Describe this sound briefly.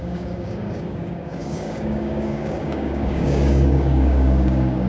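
A car engine running close by.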